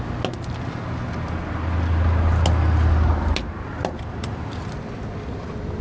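Steady low traffic rumble that swells between about one and a half and three and a half seconds in as a vehicle goes by. A few sharp clicks come from encrusted stone and dirt being broken off a rusty find and dropping onto concrete.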